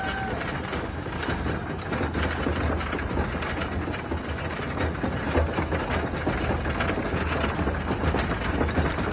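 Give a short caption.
A 1921 wooden roller coaster's train being hauled up the lift hill by its chain, making a steady low rumble with rapid clacking throughout, typical of the anti-rollback ratchet on a lift.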